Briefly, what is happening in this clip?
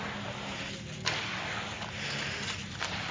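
Grainy red dirt poured in crumbly clumps into a bowl of wet dirt and water: a continuous hiss of falling grains with sudden louder swishes as bigger clumps drop in.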